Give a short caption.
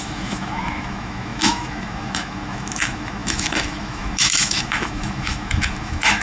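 Clear plastic shrink-wrap being torn and peeled off a cardboard product box, crinkling and crackling in irregular bursts, with scattered small clicks and taps from handling the box.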